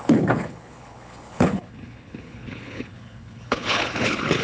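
Two sharp impacts about a second and a half apart, a skater's wheels slamming down on landing, then, about a second from the end, a steady rush of inline skate wheels rolling fast on asphalt.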